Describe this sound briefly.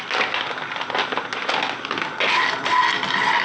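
Silicone spatula stirring and scraping pieces of edible gum (gond) around a non-stick frying pan: irregular clicks and scrapes.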